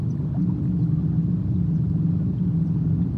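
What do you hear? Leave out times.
A steady low engine rumble.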